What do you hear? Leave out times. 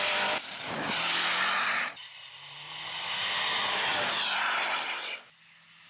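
Subaru Forester STi's turbocharged flat-four engine revving hard under acceleration as the car drives through deep snow, over the rush of tyres and spraying snow. The sound comes in several sections that cut off abruptly.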